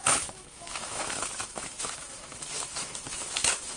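A white shipping mailer bag crinkling and rustling as hands handle it, with a louder rustle about a quarter second in and another near the end.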